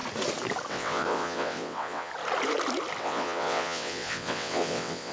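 Boots sloshing and splashing through shallow creek water, one wading step after another.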